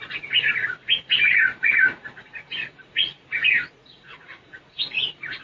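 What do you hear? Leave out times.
Red-whiskered bulbuls singing at a cage trap.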